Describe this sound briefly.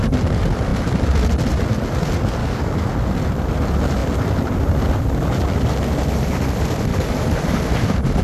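International log truck driving on a paved road, running empty: a steady mix of engine, tyre and wind noise.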